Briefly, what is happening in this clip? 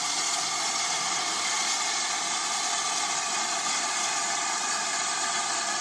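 GWR 4300 Mogul steam locomotive on the move with a loud, steady hiss of steam.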